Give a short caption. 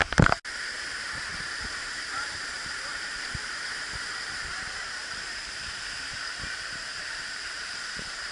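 Waterfall rushing steadily: an even hiss of falling water.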